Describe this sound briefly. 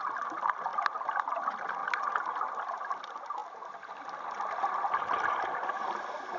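Underwater sound recorded on a scuba dive.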